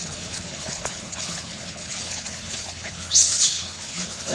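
A macaque gives a short grunting call near the end, over a steady low hum. There is a brief harsh high-pitched hiss about three and a half seconds in.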